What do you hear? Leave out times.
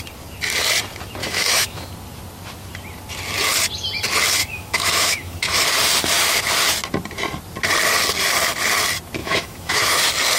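Stiff-bristled scrub brush scrubbing the plastic base of a pigeon water drinker: quick scratchy strokes in bouts with short pauses.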